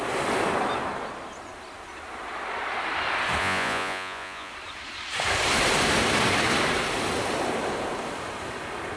coastal waves at Etretat Normandy France
France